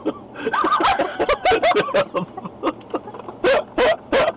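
People laughing hard: squealing laughs about a second in, then a quick run of short bursts of laughter near the end.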